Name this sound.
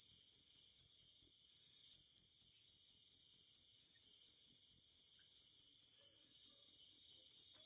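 cricket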